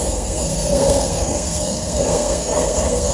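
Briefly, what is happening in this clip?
Brazing torch flame burning steadily against a condenser coil joint, a continuous even rushing noise with hiss, as the joint is heated to braze a refrigerant leak.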